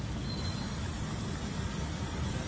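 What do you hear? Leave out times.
Steady street traffic rumble.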